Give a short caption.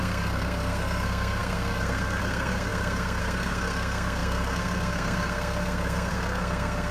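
The Cummins 4DT3.9 3.9 L turbo diesel of a 1995 Vermeer V8550 plow/backhoe runs steadily.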